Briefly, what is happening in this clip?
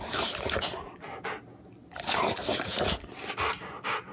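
A large dog panting hard and snuffling at the floor as it chases a laser pointer dot, with its paws scuffing on a tile floor in irregular bursts.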